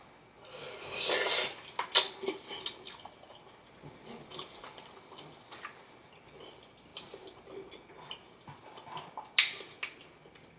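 Spoon clicking and scraping against a bowl, with quiet chewing between. There are sharp clicks about two seconds in and near the end, and a brief rustling hiss about a second in.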